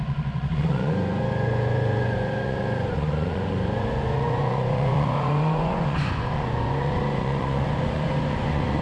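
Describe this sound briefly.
Motorcycle engine heard from on board, pulling away and accelerating, its pitch climbing slowly and steadily as the bike gathers speed.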